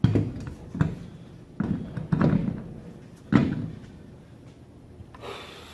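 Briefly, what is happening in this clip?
Heavy knocks and clunks, as of solid metal parts being set down or struck, about five of them with a short ring after each.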